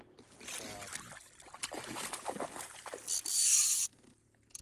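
A big hooked trout splashing at the lake surface beside the boat, the loudest splash about three seconds in. Before it, scraping and clicking from the fly reel being wound in.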